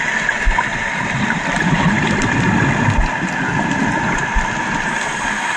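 Underwater sound of scuba exhaust bubbles rising from a diver's regulator, over a steady underwater hum, with a few dull low knocks.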